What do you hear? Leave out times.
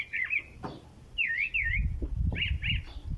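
White-throated thrush singing: a long run of short, varied whistled phrases, one after another with brief gaps, over a low rumbling background noise.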